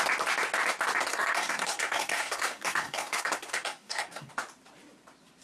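Small audience applauding by hand, the clapping thinning out and dying away about three and a half to four and a half seconds in, leaving a few last scattered claps.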